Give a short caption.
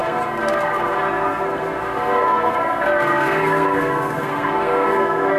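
Several church bells ringing together in a continuous peal, their tones overlapping without pause.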